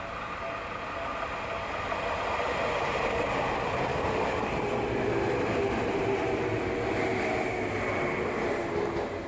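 Tokyu Tamagawa Line electric train passing close by over a level crossing, growing louder to a peak through the middle and fading toward the end. The crossing's warning bell rings beneath it, mostly drowned out while the train goes by.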